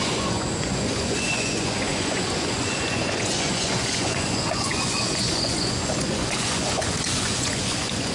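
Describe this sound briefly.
Outdoor ambience of insects calling steadily in a high pitch, with pulsing trills coming and going. Faint scattered clicks and light rustling.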